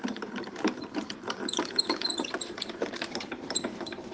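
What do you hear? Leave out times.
Hand-cranked Spellbinders Grand Calibur die-cutting and embossing machine being turned, rolling a plate sandwich with an embossing folder through its rollers, with a run of irregular mechanical clicks.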